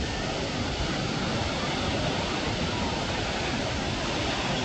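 Sea surf: shallow waves breaking and washing around, a steady rushing noise.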